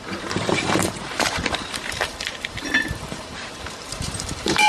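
Footsteps on concrete, then near the end a sharp metallic clank that rings briefly.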